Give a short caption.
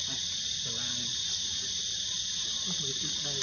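Steady high-pitched insect chorus, with a few sharp clicks standing out above it.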